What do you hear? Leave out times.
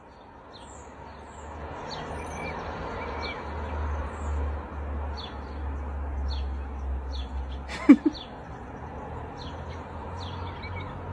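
Small birds chirping in short, repeated calls over a low steady rumble.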